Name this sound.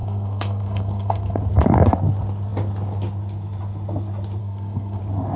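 grill basket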